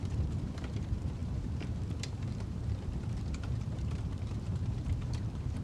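Wood fire burning in a fireplace: a steady low rumble with scattered crackles and pops, one sharper pop about two seconds in.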